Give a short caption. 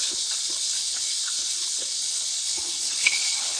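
Close-up chewing and lip-smacking of someone eating fried fish.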